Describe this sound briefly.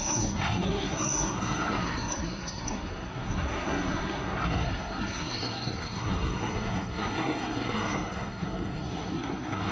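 Freight train of open-top hopper cars rolling past a grade crossing.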